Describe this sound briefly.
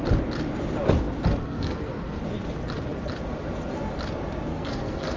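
Press photographers' camera shutters clicking repeatedly in irregular bursts.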